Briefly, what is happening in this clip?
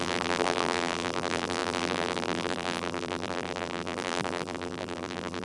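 Ocean surf breaking on a beach.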